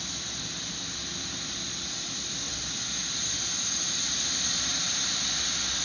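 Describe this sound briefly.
Steam locomotive 41 018 venting steam: a steady hiss that grows a little louder.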